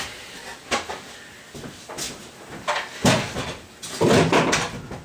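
Hollow wooden knocks and clatter: a wooden deck stringer being handled against the notched deck beams of a boat hull, a few irregular strikes with the loudest cluster about four seconds in.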